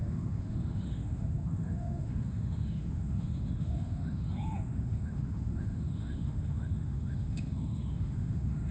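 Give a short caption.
Outdoor ambience: a steady low rumble under short chirping animal calls scattered throughout, with a constant thin high tone above them.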